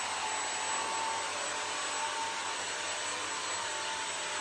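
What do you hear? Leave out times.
Bissell CrossWave wet-dry floor cleaner running steadily while washing a rug, its motor and brush roll making a steady whine over a hiss. The whine dips slightly in pitch now and then as the cleaning head moves over the rug.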